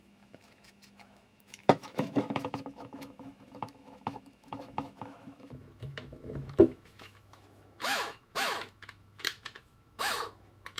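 Chuck of a small 7.2-volt cordless drill being tightened on a drill bit: about one and a half seconds in comes a rapid run of ratcheting clicks with a low whirr, lasting about five seconds and ending in a sharp click. Four short noisy bursts follow.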